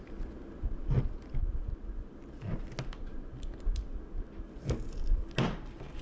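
A red-hot knife blade sizzling as it melts through a soft plastic swimbait, in several short hissing bursts, the loudest near the end, over a steady low rumble.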